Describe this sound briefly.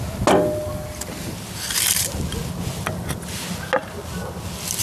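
Four sharp knocks of wooden bowls set on a wooden board, with short pattering rattles of black peppercorns poured into a cast-iron pan of steaming water, over a low steady hum from the stove.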